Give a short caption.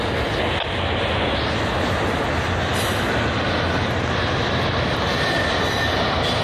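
Double-stack intermodal freight train rolling through the yard, a steady rumble of cars on the rails.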